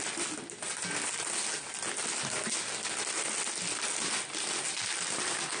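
Thin plastic mailer bags and wrapping crinkling and crackling as they are handled and unwrapped by hand, a busy run of small sharp rustles.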